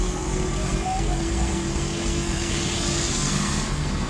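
Engine and road noise heard from inside a moving car, with a heavy truck passing close by whose low rumble fades about a third of half a second in.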